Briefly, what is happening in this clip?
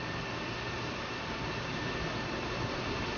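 EP20 electric locomotive hauling a passenger train, approaching and running past close by. A steady rumble carrying a few held tones grows louder all the way through as the locomotive draws level.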